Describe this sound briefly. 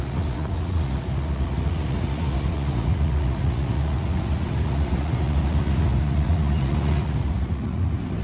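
Angkot minibus engine and road noise from inside the cabin while driving in traffic.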